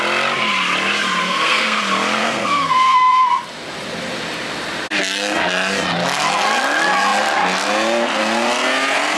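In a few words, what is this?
car tires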